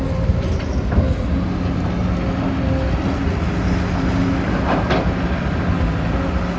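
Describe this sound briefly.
Sumitomo SH250-6 excavator's diesel engine running steadily under load as it digs and loads, with a few sharp knocks from the bucket working rocky soil.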